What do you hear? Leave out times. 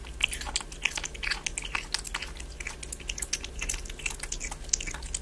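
Kitten chewing raw meat and licking its lips, a close, continuous stream of small clicks and smacks.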